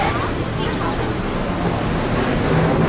Fenglian St., Xinfeng Township - vendors peddling
vendors peddling, Traditional market, The plane flew through
Xinfeng Township, Hsinchu County, Taiwan, 17 August, 10:33